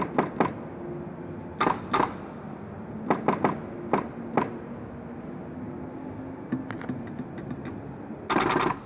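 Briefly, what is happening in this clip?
Paddle-shift gear-change rig being cycled through the gears: sharp mechanical clacks from the paddles and shift mechanism, often in quick runs of two to four, over steady background hall noise.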